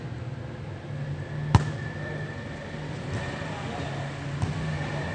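A football kicked during play: one sharp thud about one and a half seconds in, the loudest sound, and a fainter knock near the end.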